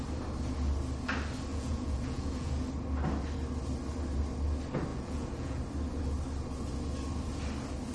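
A chalkboard duster being rubbed across a blackboard in repeated wiping strokes, with a few sharp knocks, over a steady low hum.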